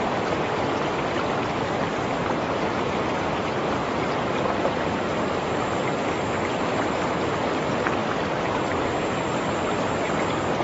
池南村, Shoufeng Township - Brook sound
Brook sound, Very Hot weather, Standing water in the middle position
Zoom H2n MS+XY